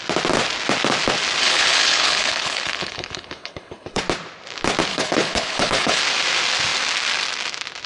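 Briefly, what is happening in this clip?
Aerial fireworks display.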